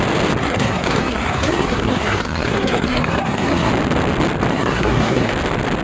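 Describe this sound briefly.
Steady rush of wind buffeting the microphone over the road and engine noise of a vehicle travelling at speed.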